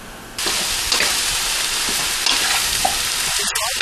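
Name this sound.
frying food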